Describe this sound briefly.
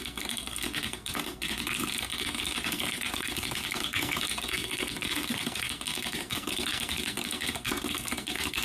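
Continuous fast typing on mechanical keyboards with clicky Cherry MX Blue switches: first on a Corsair K70 LUX, with two brief pauses.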